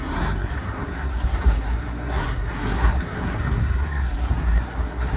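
Peterbilt 359's mechanical diesel engine idling steadily while it warms up, heard from inside the cab, with a few light clicks over the rumble.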